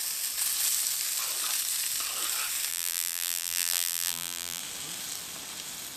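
Chunks of Australian salmon sizzling as they fry in a pan over campfire coals, with a few light taps of the utensil against the pan. The sizzle turns quieter about four seconds in.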